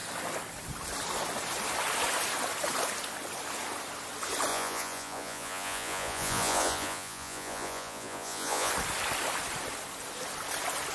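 Small waves lapping at the water's edge: a faint hiss that swells and falls about every two seconds.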